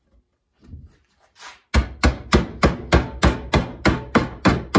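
Hammer striking sheet metal in a steady run of blows, about three a second, starting about two seconds in after some light handling clatter: the cut tabs of a sheet-metal panel being hammered over to a 90-degree bend.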